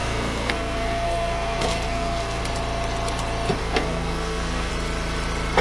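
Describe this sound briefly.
Eastonmade log splitter's gas engine running steadily under load.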